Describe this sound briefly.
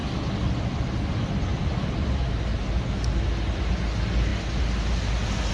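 Mahindra Scorpio diesel SUV at highway speed on a rain-wet road, heard from inside: a steady low engine and road drone under a broad hiss of tyres on the wet surface.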